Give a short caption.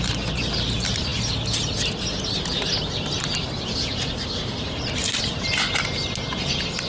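Thick moisture-resistant tape being pulled off the roll and wrapped around a cable splice, giving irregular crackles and peeling clicks throughout.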